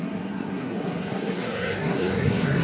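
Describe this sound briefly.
A motor vehicle driving past.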